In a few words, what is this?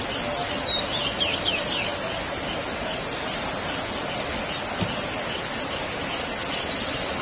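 insects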